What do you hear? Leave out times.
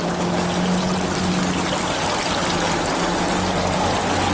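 Fountain water splashing steadily as it pours off a granite rim and down a pebble-stone column into its pool.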